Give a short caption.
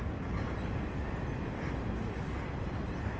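Freight train of CSX flatcars loaded with welded rail rolling past: a steady rumble of steel wheels on the rails.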